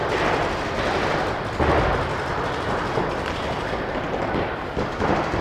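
Paintball markers firing in rapid strings, a dense, continuous crackle of shots that gets a little louder about one and a half seconds in.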